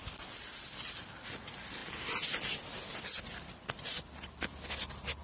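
Close handling noise: scattered rustles and sharp clicks, irregular and uneven in loudness, as a freshly caught climbing perch is held up on the hook.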